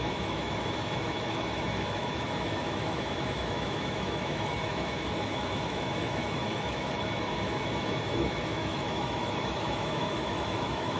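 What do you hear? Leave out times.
Vacuum motor of a leaf-casting suction table running steadily with a whine, pulling the paper pulp down through the Hollytex into the filled areas.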